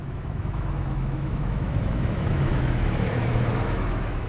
Sound effects > Vehicles
A bus passes by
bus-stop, Passing